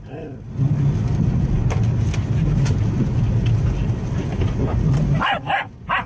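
A small dog barking inside a car, once at the start and then in a quick run of four or five barks near the end, over the car's steady low rumble.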